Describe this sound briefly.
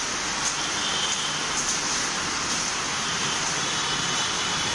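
Steady, loud rush of road traffic noise with no breaks, with a few faint high tones over it.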